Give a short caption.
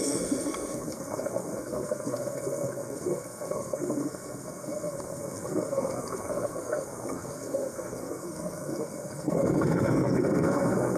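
Scuba diver's breathing recorded underwater: a short high regulator hiss on each breath in.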